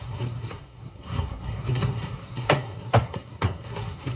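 A metal oven shelf and baking tray being pulled and worked out of the oven, scraping and clinking. There are about half a dozen sharp knocks over the few seconds, with a low rumble of handling between them.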